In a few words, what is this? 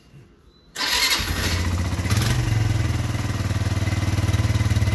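motorcycle engine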